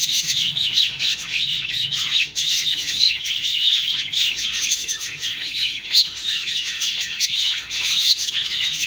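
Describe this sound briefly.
A group of budgerigars (budgies) chirping and chattering without pause, many short overlapping chirps and warbles.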